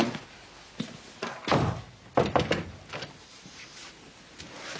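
Room door being opened and shut: a click at the start, a heavy thud just under two seconds in, then a quick run of sharp knocks.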